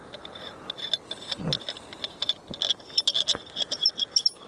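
Light clicking and ticking of the Sunkoon survival shovel kit's knife blade being screwed into its threaded extension handle. The clicks are irregular and come thicker in the second half.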